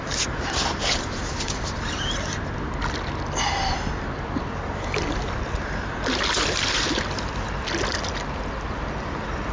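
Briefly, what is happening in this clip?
River water sloshing and slapping against the side of a small fishing boat in irregular splashes over a steady low rumble.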